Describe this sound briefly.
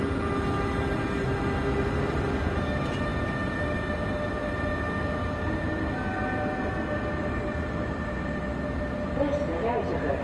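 NS Class 186 (Bombardier TRAXX) electric locomotive on the move, its traction equipment giving off several steady whining tones; one tone rises in pitch as it gathers speed.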